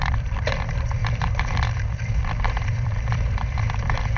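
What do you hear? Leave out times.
Bicycle rolling along a gravel road: tyres crunching over loose gravel with many small rattles and ticks, under a steady heavy rumble of wind on the microphone.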